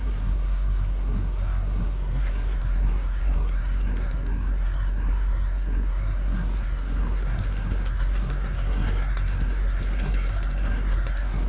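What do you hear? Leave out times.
Fishing boat's engine running steadily, a low hum with a higher whine over it.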